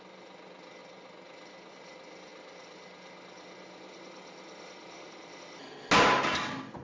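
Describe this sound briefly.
Hydraulic press running with a steady hum that slowly grows louder as it pulls a BMW M3 steel connecting rod in tension.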